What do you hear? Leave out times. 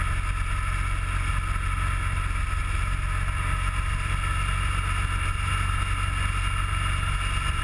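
Steady engine, tyre and wind noise of a vehicle cruising on the road, picked up by a camera mounted on the vehicle, with a strong constant low rumble.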